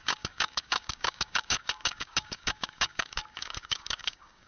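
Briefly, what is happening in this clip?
Rattling and knocking from a camera worn by a dog as the dog moves.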